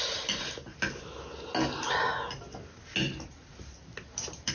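Metal fork and chopsticks clinking against a plate while stirring and lifting sticky instant noodles in sauce: several sharp clinks, the loudest about two and three seconds in, with softer stirring noise between.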